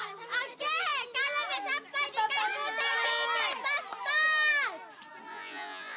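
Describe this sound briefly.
Children's high-pitched voices shouting and calling out over one another across a football pitch during play.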